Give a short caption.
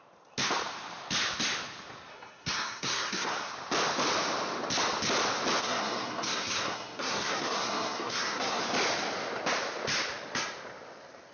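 Aerial fireworks display.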